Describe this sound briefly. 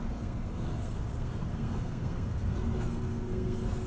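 Scania K310UB bus's 8.9-litre five-cylinder diesel and ZF Ecomat automatic gearbox running under way, heard from inside the bus with road and tyre noise. A whine in it slides and steps in pitch as the speed changes.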